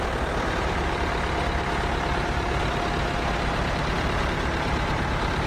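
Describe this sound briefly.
Vintage Ford tractor engines running at low revs as the tractors pass close by in slow procession, a steady engine hum.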